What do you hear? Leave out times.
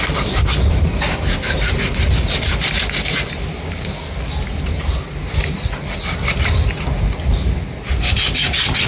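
Kitchen knife sawing back and forth through raw duck skin, meat and joints, a run of short scraping strokes.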